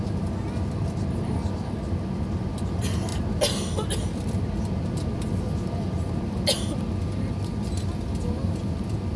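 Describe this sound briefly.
Steady cabin noise of an Airbus A320 airliner on final approach: engines and rushing air.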